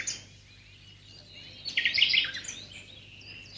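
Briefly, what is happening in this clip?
Songbirds singing.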